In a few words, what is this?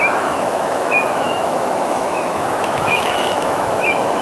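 bird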